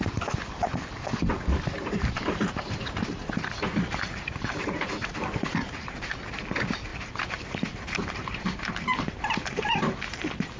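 Grey-headed flying fox eating soft chopped fruit: a run of irregular, wet chewing and smacking clicks, low in level.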